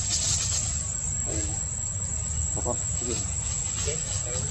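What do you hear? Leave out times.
Insects droning in a steady, high-pitched whine over a low rumble, with a few faint short calls in between.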